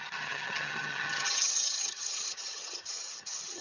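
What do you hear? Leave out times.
Wood lathe spinning a large wooden cylinder while a hand-held turning gouge cuts into it: a steady scraping hiss of shavings tearing off.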